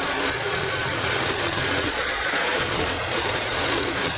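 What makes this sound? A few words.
hammer drill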